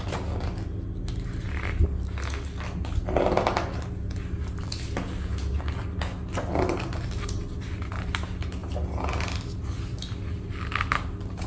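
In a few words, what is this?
book pages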